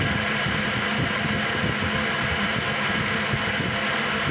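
Steady machinery drone with an even low hum, like ventilation or aircraft air-handling equipment running.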